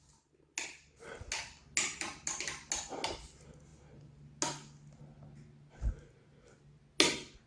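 Scattered short clicks and scuffs, a cluster in the first few seconds and then single ones about five, six and seven seconds in, one of them a low thump, over a faint steady low hum.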